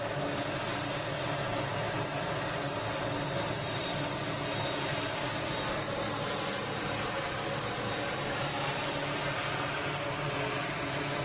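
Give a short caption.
Grumman C-2 Greyhound's two Allison T56 turboprop engines running as it taxis: a steady propeller drone with a high turbine whine.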